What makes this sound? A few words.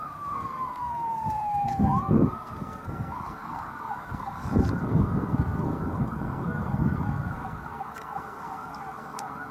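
siren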